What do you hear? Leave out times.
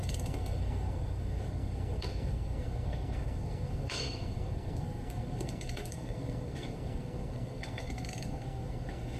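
Hand ratchet wrench clicking and steel tools clinking against metal as the bolts of a tractor's brake cover are loosened. The clicks come irregularly.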